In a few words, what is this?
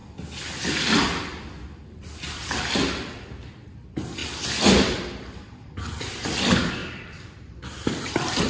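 rug cleaning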